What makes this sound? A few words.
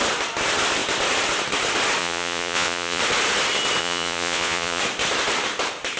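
firecracker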